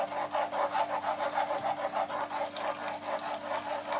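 Metal spoon scraping thick juice pulp around a fine metal mesh strainer to push the juice through, in an even rhythm of about four to five strokes a second.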